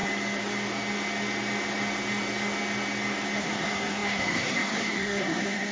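Arno Planetária stand mixer running steadily, its wire whisk beating butter-cookie cream in the bowl, with an even motor whine. Near the end it is switched off and the motor winds down in falling pitch.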